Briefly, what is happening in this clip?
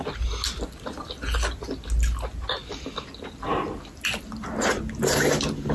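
Close-miked mukbang eating of juicy momo dumplings: wet chewing, biting and sucking at the juice, with many small mouth clicks and smacks.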